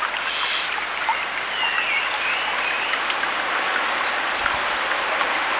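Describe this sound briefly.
Shallow stream flowing steadily over a stony bed, with short bird chirps now and then.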